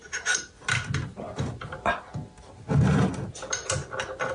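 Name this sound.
lathe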